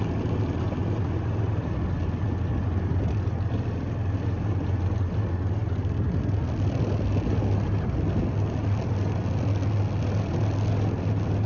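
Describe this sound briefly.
Engine of a small farm vehicle running steadily while it drives over grass and a dirt track, a constant low hum under a spread of rumble and rattle.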